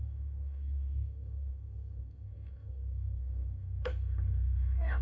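Mallet striking an old chisel driven into the wooden carving: one sharp knock at the start, then another sharp knock about four seconds in.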